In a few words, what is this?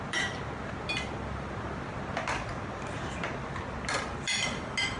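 cutlery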